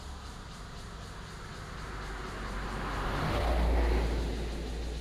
竹21鄉道, Guanxi Township - Cicadas and Birds
Cicadas and Birds sound, Traffic sound, Binaural recordings, Sony PCM D100+ Soundman OKM II
Guanxi Township, 竹21鄉道40-2號